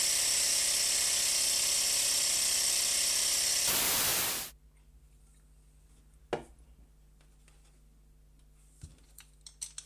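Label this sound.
handling noise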